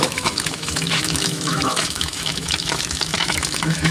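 Fish frying in hot oil, with dense, irregular crackling and popping.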